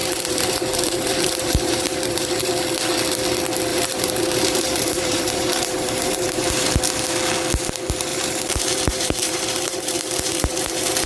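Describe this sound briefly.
Stick (SMAW) welding arc, a 1/8-inch electrode on DC reverse polarity, burning steadily in a vertical-up weld.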